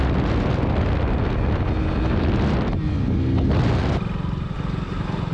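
KTM RC 200's single-cylinder engine running while riding, under heavy wind rush over the microphone. A little over three and a half seconds in, the wind noise drops suddenly, leaving the engine's low, steady running.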